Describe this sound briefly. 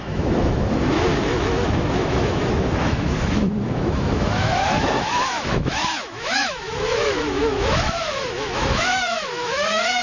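Drone's electric motors and propellers whining, the pitch swooping up and down again and again as the throttle changes.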